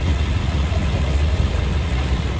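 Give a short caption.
Steady low rumble of vehicle engines as motorized parade floats and escort cars move slowly along the street.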